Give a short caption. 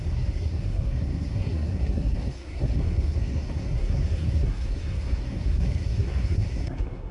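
Passenger train running, heard from an open-air car: a steady rumble of wheels on rail with a hiss of wind.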